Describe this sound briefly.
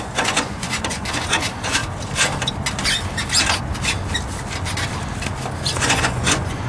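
Steel exhaust pipes squeaking and clinking as the slip-joint end of a resonator pipe is twisted and worked on a 2006 Toyota Corolla.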